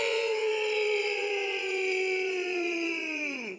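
One long, high howling cry: it rises briefly at the start, is held for nearly four seconds while its pitch slowly falls, then drops off sharply near the end.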